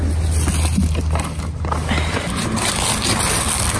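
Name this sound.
dry leaves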